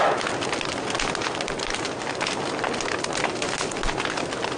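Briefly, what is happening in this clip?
Fire crackling: irregular snaps and pops over a soft hiss.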